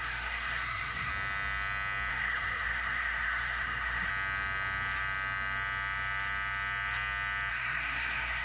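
Electric hair clippers running with a steady buzz, held against the short hair at the side of the head; the level dips slightly near the end.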